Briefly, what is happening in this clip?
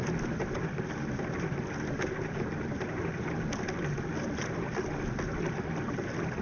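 Pedal boat under way: steady rushing of wind on the microphone and water along the hull, with a few low thumps.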